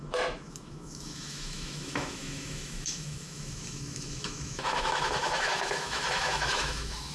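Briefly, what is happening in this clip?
Pancake batter sizzling faintly in a stainless frying pan, with spatula scraping and knocking against the pan.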